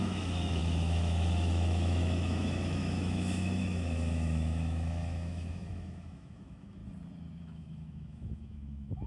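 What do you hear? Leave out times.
Fire engine's diesel engine running low.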